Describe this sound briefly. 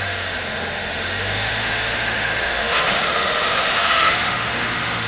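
An SUV's engine idling steadily, swelling and easing a few times.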